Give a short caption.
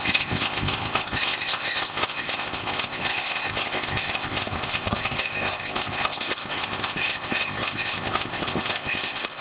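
Economy single-cylinder hit-and-miss engine running, with a rapid, steady mechanical clatter, driving a pump jack that works a hand water pump.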